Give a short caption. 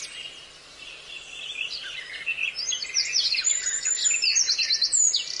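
Several birds singing and calling together: many short chirps and whistled notes overlapping.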